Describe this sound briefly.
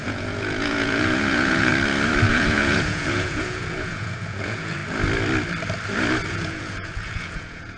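Honda TRX450R quad's single-cylinder four-stroke engine revving up and backing off again and again as the throttle is opened and chopped.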